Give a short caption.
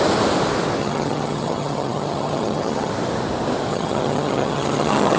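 Ocean surf washing up the beach and around the feet, a steady rush that swells and falls away with each wave.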